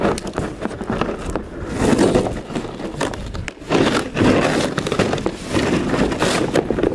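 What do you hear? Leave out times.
A long cardboard shipping box being cut open with a dull knife and its flap torn back: irregular scraping, tearing and crinkling of cardboard with sharp clicks.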